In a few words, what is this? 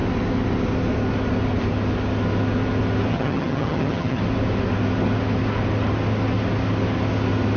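diesel engine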